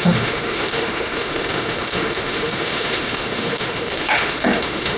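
Minced-meat tomato stew bubbling in a stainless-steel pan, a steady fine crackle of many small pops. Two sharper clicks come about four seconds in.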